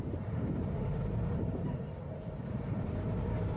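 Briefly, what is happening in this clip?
Ferry's engine running with a low, steady rumble as the boat comes in to dock at the jetty ramp.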